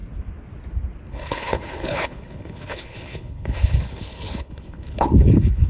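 A long wooden spatula scraping and sliding under a flatbread on a hot iron saj, in two short scraping spells, followed by a loud low rumble near the end.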